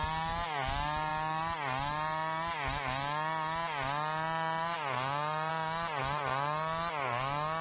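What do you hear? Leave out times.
Two-stroke chainsaw cutting through teak logs under load.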